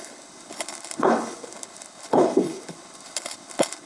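Sharp knocks of a spoon and a glass being picked up and handled: one hard knock with a brief ring a little over half a second in, then a quick cluster of three about a second later.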